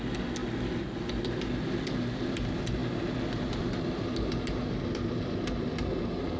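N-gauge model train running on its track: irregular light clicks, a few a second, as the wheels pass over the rail joints, over a steady low hum from the running train.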